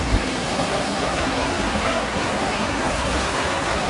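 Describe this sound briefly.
Shallow mountain stream running over rocks and pebbles: a steady, even rush of water.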